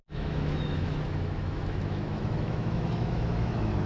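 A steady low-pitched hum, like a running motor or vehicle, over general street noise. It drops out briefly just after the start.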